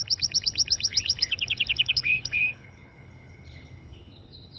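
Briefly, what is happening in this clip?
White male canary singing: long phrases of fast trills and rapid repeated notes, with a few short pauses between phrases.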